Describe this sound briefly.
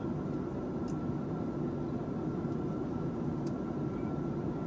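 Steady cabin noise of a Boeing 737-700 on approach: its CFM56-7B engines and the airflow around the fuselage make an even low rumble, with a thin steady whine running over it.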